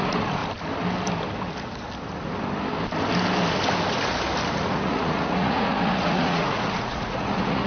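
Car engine running with its wheels spinning in deep mud and water, a low engine drone under a continuous hiss of churned, sloshing slurry; the car is stuck. The hiss grows brighter about two and a half seconds in.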